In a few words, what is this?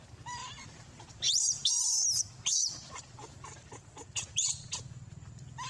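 monkey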